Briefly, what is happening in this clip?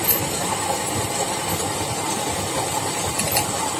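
Electric Krot cultivator with Tselina tiller tines running and churning soil: a steady motor whine over the gritty scraping of earth.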